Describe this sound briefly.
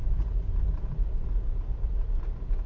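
A car driving slowly on a dirt road: a steady, deep engine and tyre rumble.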